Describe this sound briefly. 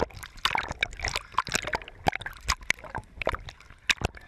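Sea water splashing and sloshing around a camera that keeps dipping in and out of the surface as snorkelers swim.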